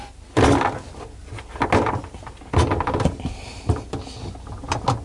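A series of sharp plastic clicks and knocks, the loudest under a second in, as the dishwasher's water supply tube is twisted clockwise at the sump to free its three locking tabs.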